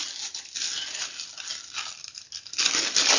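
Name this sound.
plastic bag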